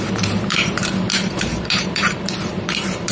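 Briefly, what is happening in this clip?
Stone pestle pounding and grinding wet crushed slate pencil in a stone mortar.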